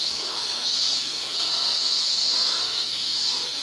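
A chorus of insects, a steady high-pitched shrill that swells and eases slightly.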